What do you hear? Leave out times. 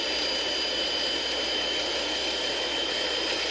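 A motor spinning up a heavy, 40-pound gyroscope wheel on its ball-bearing shaft: a steady mechanical whine that climbs slowly in pitch as the wheel gains speed toward 2,500 revs a minute.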